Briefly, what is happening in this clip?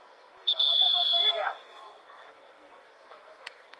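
Players' voices calling out.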